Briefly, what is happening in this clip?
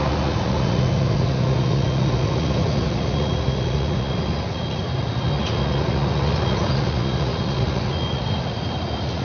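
Volvo 7700 city bus heard from inside the passenger cabin while driving: a steady low engine drone that swells and eases off several times.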